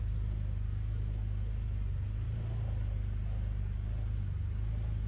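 Can-Am Defender Limited's Rotax V-twin engine running at about 3,100 RPM in low range, heard from inside the closed cab as a steady low drone while the machine crawls over rocks.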